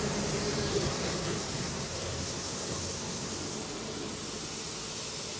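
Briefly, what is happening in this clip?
Pressure washer with a wheeled floor and underbody cleaner attachment spraying water under a motorcycle.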